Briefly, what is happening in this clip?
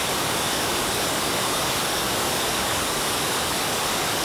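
Model jet's JetCat turbine and the rushing airflow, heard on the onboard camera in flight: a loud, steady hiss with a faint high whine that holds level throughout.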